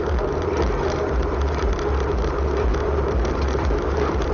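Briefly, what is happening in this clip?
Car driving on a paved road, heard from inside the cabin: continuous engine and road noise dominated by a loud low rumble.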